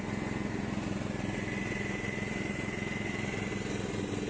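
Ride-on lawn tractor mower's 12.5 hp engine running steadily, with a thin high whine over it.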